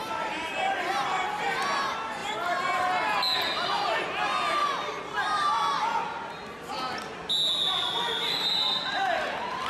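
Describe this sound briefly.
Coaches and spectators shouting and calling out over one another in a large echoing gym during a wrestling bout.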